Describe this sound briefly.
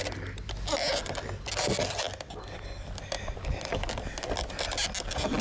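A white vinyl railing section being picked up and carried.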